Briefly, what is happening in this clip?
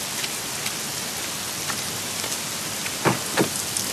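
Heavy rain pouring down in a steady hiss.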